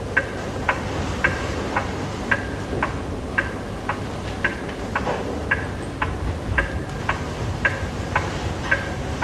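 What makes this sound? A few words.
clock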